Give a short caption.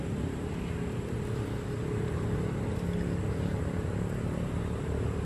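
An engine running steadily, a continuous low hum.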